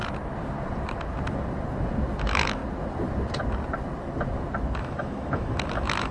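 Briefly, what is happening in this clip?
Lorry cab interior on the move: steady low engine and road rumble with repeated sharp clicks and rattles.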